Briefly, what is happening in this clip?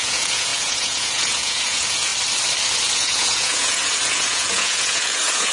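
Ground pork, onion, garlic and freshly added diced potato sizzling in oil in a frying pan, stirred with a plastic spatula that scrapes lightly now and then.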